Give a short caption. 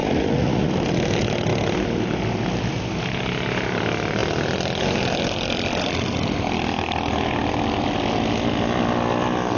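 Racing karts with tuned Honda GX200 single-cylinder four-stroke engines running on track.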